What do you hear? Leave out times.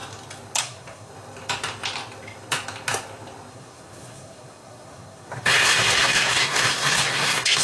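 Cockles dropped by the handful into a stainless-steel pot of hot water: the shells clink against each other and the pot, with splashes, in repeated bursts.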